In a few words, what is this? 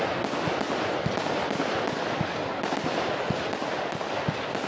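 fireworks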